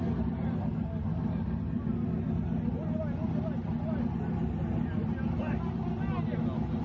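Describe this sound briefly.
A box Chevy's engine idling steadily and loudly close by, with people talking around it.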